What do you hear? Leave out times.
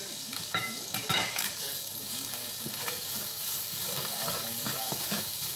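Chopped onion and garlic frying in a frying pan, a steady sizzle, while a wooden spoon stirs them and knocks against the pan now and then.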